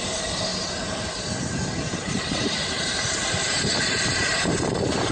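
Steady hiss and rumble from the distant steam locomotive Tornado, an LNER Peppercorn A1 Pacific, standing at the platform. Wind starts buffeting the microphone in irregular gusts about four seconds in.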